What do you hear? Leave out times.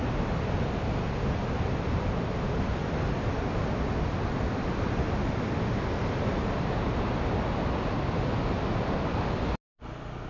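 Loud, steady roar of a waterfall and a flooded mountain river rushing over rocks.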